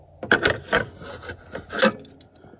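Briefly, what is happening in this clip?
Plastic clicks and light rattles from the cassette compartment door of a Panasonic RX-5050 boombox being opened and handled.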